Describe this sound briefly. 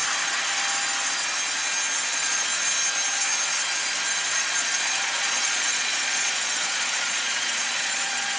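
Sawmill saws cutting wood.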